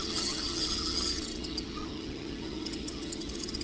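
Spinning reel being cranked to retrieve a hooked cuttlefish: a gear whir for the first second and a half, then light clicking, over a steady low hum.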